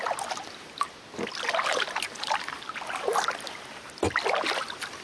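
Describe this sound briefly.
Kayak paddle strokes in calm water.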